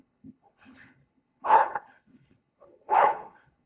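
An old pug barking twice in the background, about a second and a half apart. By the owner's account, he is barking at something none of the other dogs hear.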